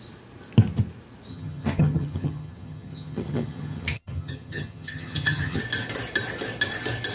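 A metal spoon stirring coffee in a ceramic mug, clinking quickly and evenly against the sides with a ringing tone, from about five seconds in. Before that come a few dull knocks.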